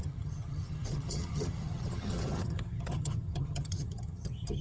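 Small metal clicks and light jingling from a bonnet-lift spring's mounting bolt being turned by hand, its ring and bracket rattling against the metal mount. A low steady hum runs underneath.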